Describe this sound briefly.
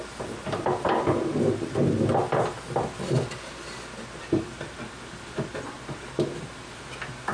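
Clicks and knocks of a drill chuck being fitted back onto a mini drill press spindle.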